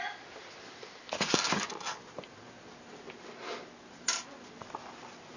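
Scattered rustling and a few light clicks and knocks of things being handled, the sharpest a single clack about four seconds in and another click near the end.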